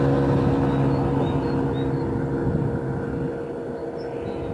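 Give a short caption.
Motor vehicles passing close by, probably on the road at the vantage point.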